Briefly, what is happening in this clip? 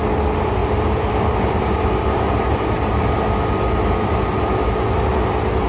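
Seibu 2000 series electric train running, heard from inside the car above the underfloor line breaker: steady low rumble with a constant electrical hum.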